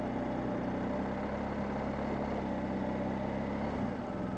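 BMW R1250GS Adventure's 1254 cc boxer-twin engine running at a steady cruise, over a haze of wind and road noise. The engine note changes about four seconds in.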